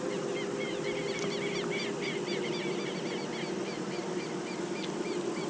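A chorus of many short, quickly repeated chirping calls from small animals in the marsh, several overlapping at once, thickest a second or two in and thinning out later, over a steady low hum.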